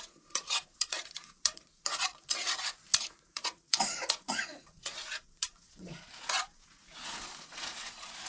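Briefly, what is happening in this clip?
Irregular clatter of knocks, clinks and scrapes, as of hard objects being handled, with stretches of hiss.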